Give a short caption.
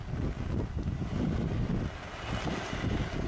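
Gusty wind buffeting the camera microphone in uneven low surges, over a steady hiss of heavy rain.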